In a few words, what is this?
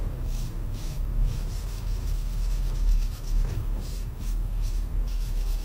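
ink pad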